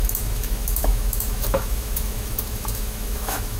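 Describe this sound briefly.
Light computer keyboard and mouse clicks, a scattered run of short taps as a number is typed into a software field, over a faint steady low hum.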